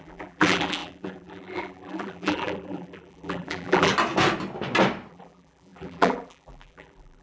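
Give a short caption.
Hard plastic back cover of an LCD TV being worked loose and lifted off, with clacks, scrapes and rattles against the metal chassis, and a screwdriver turning a screw. Bursts of clattering with short pauses between them.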